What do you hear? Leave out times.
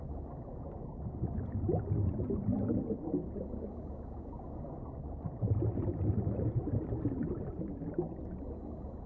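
Scuba diver's exhaled bubbles from the regulator, heard muffled through an underwater camera housing.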